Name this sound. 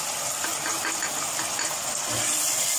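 frying food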